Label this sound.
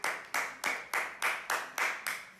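clapping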